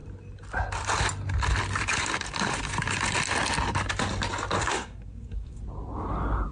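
Crinkling, tearing and a quick run of clicks from fever medicine packaging being opened and handled, starting about half a second in and lasting about four seconds.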